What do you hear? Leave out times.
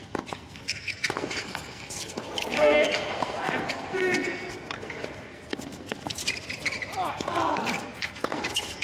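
Tennis rally on a hard court: a string of racket strikes on the ball with shoe squeaks between.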